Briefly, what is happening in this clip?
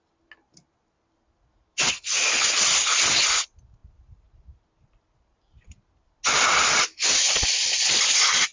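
Compressed air hissing from a blow-gun nozzle in two blasts, blowing debris out of a lawn mower engine.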